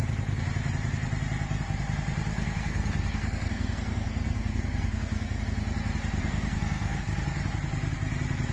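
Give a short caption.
A 2005 Aprilia RSV 1000 R Factory's 998 cc 60-degree V-twin idling steadily through an Akrapovič SP Series exhaust.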